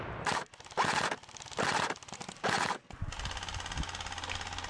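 Airsoft gun firing four short full-auto bursts, each a rapid string of shots lasting under half a second, spaced about a second apart. About three seconds in, the bursts give way to a steady low background noise.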